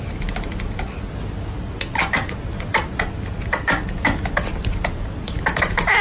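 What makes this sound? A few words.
cat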